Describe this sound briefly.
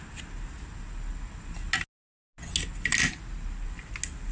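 Light, scattered clicks and taps of hard plastic on plastic and wood as a toy figure is fitted into a BRIO plastic metro train car and the car is handled on wooden toy track.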